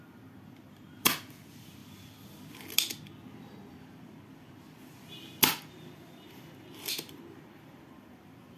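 Spring-loaded desoldering pump (solder sucker) firing, four sharp snaps a second or two apart as its plunger shoots back, sucking melted solder off a circuit board's joints to free a capacitor.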